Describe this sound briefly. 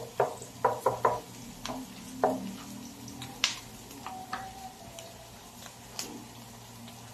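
Spatula stirring and tapping against a nonstick wok while garlic, ginger and onion fry in a little oil with a light sizzle.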